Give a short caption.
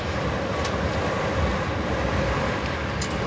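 Steady engine and tyre noise of a coach at motorway speed, heard from inside the passenger cabin, with light clicks now and then.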